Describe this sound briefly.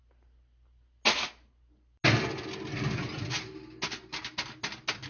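A string of short kitchen-handling sounds.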